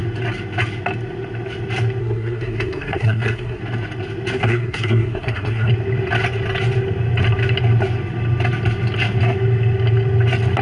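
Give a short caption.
A fishing boat's engine running with a steady low hum, under the frequent clicking and clattering of snow crab shells as the catch is handled and sorted on deck.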